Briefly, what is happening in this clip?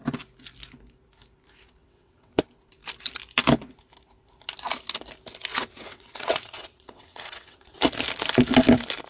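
Clear cellophane wrap being peeled and crumpled off new plastic ink pad cases: irregular crinkling and tearing in short spells.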